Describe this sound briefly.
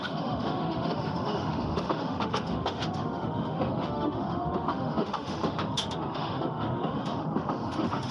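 Passenger train coach rolling slowly, about 16 km/h, over poor track: a steady loud rattle and clatter of the coach and wheels, broken by frequent sharp knocks.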